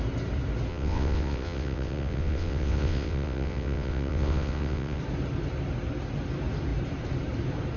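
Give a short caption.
Steady low rumble of a moving vehicle heard from inside its cabin: engine and road noise.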